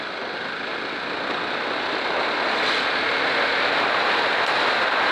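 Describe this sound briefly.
Aprilia Tuono's V-twin engine revving.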